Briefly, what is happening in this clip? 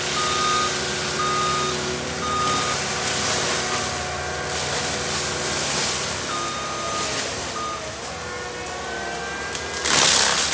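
Compact track loader's diesel engine running steadily.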